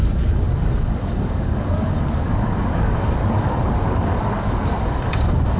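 City street ambience: a steady low rumble of traffic and outdoor noise, with one sharp click about five and a half seconds in.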